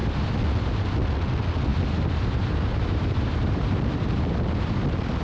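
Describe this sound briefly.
Steady wind rush buffeting the microphone of a camera on a moving motorcycle, a loud even rumble strongest at the low end.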